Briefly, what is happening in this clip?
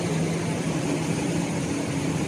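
Heavy diesel coal-handling machinery running steadily: excavator, dozer and crane engines under load, a deep continuous hum whose note shifts a little as they work, with a thin high whine above it.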